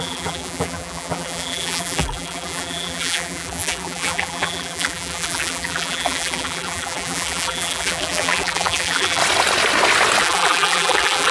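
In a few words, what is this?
insect, water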